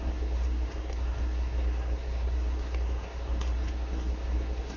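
Steady electrical hum picked up by a webcam microphone, with a few faint scattered clicks.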